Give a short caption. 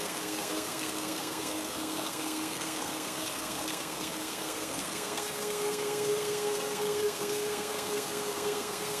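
Steady heavy rain falling, a dense, even patter of drops.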